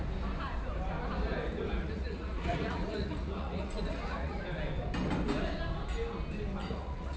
Yonghe District, New Taipei City - In the restaurant
In the restaurant, Binaural recordings, Zoom H6+ Soundman OKM II
New Taipei City, Taiwan, 24 December 2013